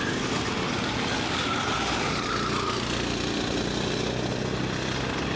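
Several small go-kart engines running together as karts lap the track, a steady mechanical sound whose pitch rises and falls a little.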